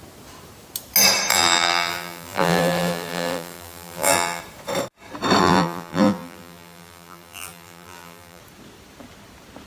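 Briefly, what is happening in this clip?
A person chewing crunchy green papaya salad.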